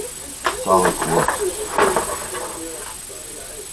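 A man's low, indistinct muttering, with one sharp click about two seconds in; it goes quieter after about three seconds.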